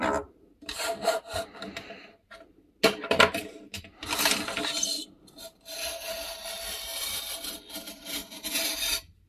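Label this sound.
circle cutter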